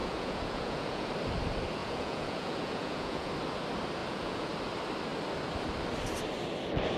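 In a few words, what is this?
stream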